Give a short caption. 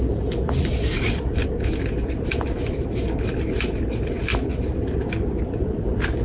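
A paintbrush scrubbing acrylic paint onto sand-textured canvas paper: faint, repeated scratchy strokes over a low steady hum.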